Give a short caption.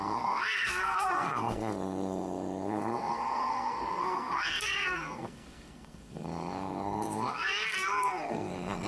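Siamese cat growling at a dog: three long, drawn-out growls, each swelling into a yowl that rises and falls in pitch, a threat warning.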